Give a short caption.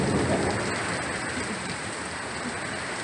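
Thunderstorm.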